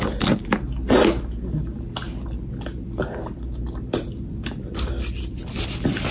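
Close-up eating sounds: a person chewing and crunching seafood boil, with a few sharp clicks, the loudest about half a second in.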